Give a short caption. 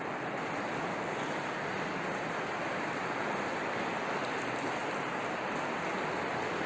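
Audience applauding.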